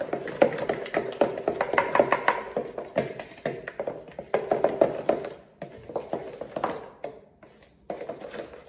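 Wooden spoon stirring wet cake batter in a mixing bowl, knocking and scraping against the bowl's sides in a rapid run of taps, with two short pauses.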